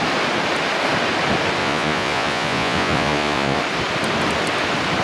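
Strong, constant wind buffeting the microphone: a steady rushing noise with an uneven, gusty low rumble.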